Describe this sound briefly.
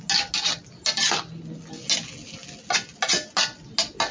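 Metal spatula scraping and clanking against a wok while stir-frying water spinach, with food sizzling in the pan.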